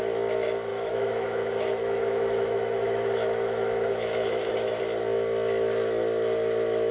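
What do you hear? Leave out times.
Scroll saw running with a steady motor hum, its blade cutting 5 mm plywood as the workpiece is fed through by hand.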